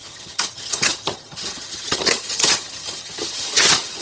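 Shiny red gift wrapping paper being torn open and crumpled by hand: a run of short crackling rustles, the loudest a little before the end.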